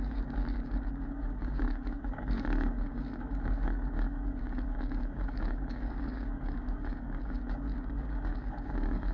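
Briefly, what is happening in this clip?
ATV engine running steadily while riding a dirt trail, a continuous drone that rises and falls only slightly, with heavy low rumble underneath.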